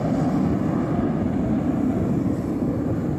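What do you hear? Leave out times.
Eurofighter Typhoon's twin EJ200 turbofan engines at takeoff power, a loud jet roar.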